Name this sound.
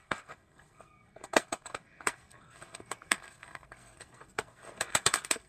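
kitten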